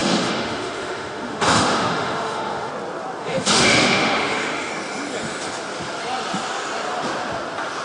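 Three sharp cracks of ice hockey play, puck and sticks striking, about two seconds apart, each echoing through the ice hall over a low murmur of spectators.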